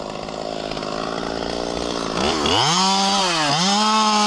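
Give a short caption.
Two-stroke chainsaw idling steadily.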